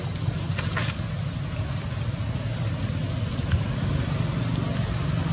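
Low, steady hum of a motor vehicle engine that grows louder near the end, with a few faint clicks.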